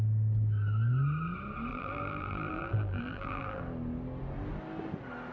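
Stage 2 tuned BMW 340i's turbocharged 3.0-litre inline-six held at steady launch-control revs, then launching. The engine rises in pitch while the tyres squeal in wheelspin. The pitch dips once about three seconds in, then keeps climbing as the squeal stops and the car pulls away.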